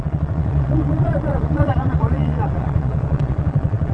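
Yamaha sport motorcycle's engine idling steadily with an even, quick pulse while stopped; faint voices are heard in the middle.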